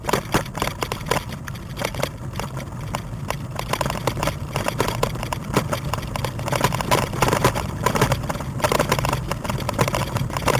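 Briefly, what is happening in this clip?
Steady rumble of a bike ride heard through a bike-mounted camera.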